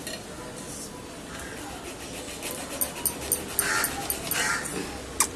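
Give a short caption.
Trevally (parai meen) being cleaned on an aruvamanai, a fixed curved blade on a wooden board.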